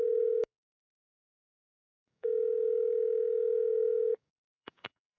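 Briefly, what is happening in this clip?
Telephone ringback tone, the ringing a caller hears down the line.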